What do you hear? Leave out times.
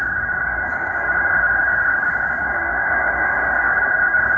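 NAVTEX marine broadcast from Iqaluit Coast Guard Radio (VFF), received in upper sideband on a Tecsun H-501X portable shortwave receiver and heard through its speaker: a continuous two-tone frequency-shift data signal, a steady high-pitched warble over shortwave static.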